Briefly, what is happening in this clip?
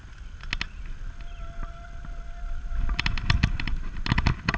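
Wind noise on an action camera's microphone while riding a road bike.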